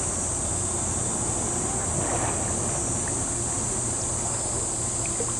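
Steady background noise: a constant high hiss and a low hum, with no distinct splashes or other events.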